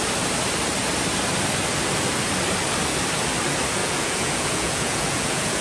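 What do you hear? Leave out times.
Steady rush of a small forest stream cascading over rocks.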